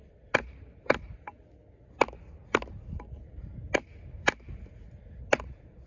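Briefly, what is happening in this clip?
A 420HC-steel fixed-blade clip point hunting knife chopping into a hard piece of wood.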